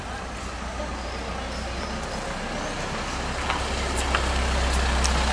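A motor vehicle's low engine and road rumble on the street, growing louder over the last few seconds as it approaches.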